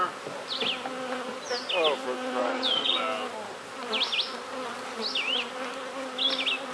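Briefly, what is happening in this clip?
Honeybees buzzing around opened hives: a steady hum.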